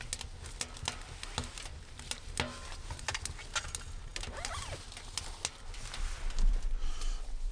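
Irregular sharp crackles and pops, about two or three a second, from firewood burning in a small metal tent stove. About five and a half seconds in they give way to a low rumble of the camera being handled and brushed against fabric.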